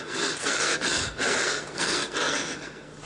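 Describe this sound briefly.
A man's heavy, rapid panting.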